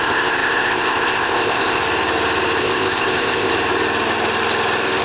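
Small UTV engine running at idle, growing a little louder through the second half.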